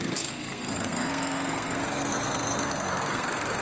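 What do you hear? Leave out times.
Corded electric demolition hammers chiselling into a cracked concrete floor slab: a loud, continuous hammering rattle.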